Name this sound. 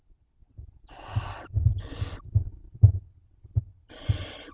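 barn owl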